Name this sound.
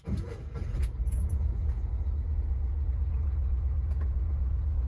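van engine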